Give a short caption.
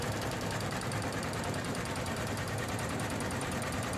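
Osaka multi-head computerized embroidery machine stitching: a loud, steady, rapid mechanical clatter of the needle heads.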